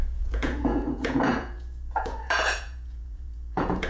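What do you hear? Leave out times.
Kitchen-knife strokes knocking on a plastic cutting board as a bell pepper is chopped, mixed with irregular clatter and clinks of dishes and cutlery.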